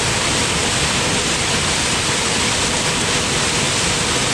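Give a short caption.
John Deere combine harvesting corn, heard from its corn head: steady machine noise with a held hum.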